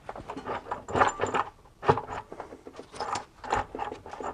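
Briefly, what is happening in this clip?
Intake manifold on a BMW M62TU V8 being worked loose by hand: an uneven string of knocks, clunks and rubbing scrapes as it shifts against the engine.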